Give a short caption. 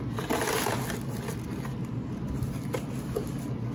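Cardboard packaging rustling and crinkling as gloved hands open the doll box's accessory compartment.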